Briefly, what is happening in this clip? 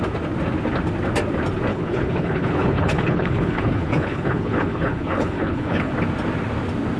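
Strong wind on a sailboat at anchor, a steady rumble broken by many sharp, irregular clicks and knocks.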